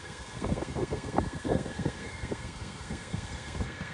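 A steady machine drone carrying a thin, constant high whine, with irregular sloshing and splashing of water as men wade through a shallow muddy pond.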